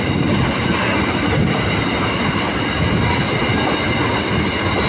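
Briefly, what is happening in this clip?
Long freight train of hopper wagons rolling past, a steady rumble of steel wheels on rail with a few clanks over the rail joints and thin steady high tones above it.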